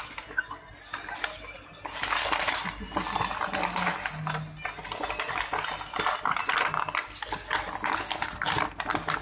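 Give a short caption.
Plastic bag and paper food wrapping rustling and crinkling irregularly as fried chicken pieces are unwrapped, with light clicks and knocks as they are tipped onto a glass plate.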